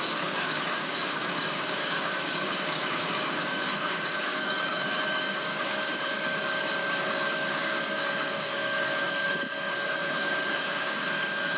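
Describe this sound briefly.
Intermeshing-rotor helicopter running on the ground with its rotors turning.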